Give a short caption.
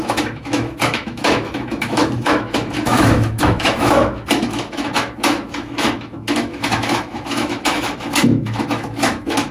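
Handling noise from wiring a medicine cabinet's light fixture.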